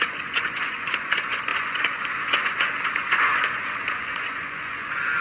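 Steady hiss with frequent, irregular clicks and crackle, typical of a worn old film soundtrack, with no clear sound source of its own.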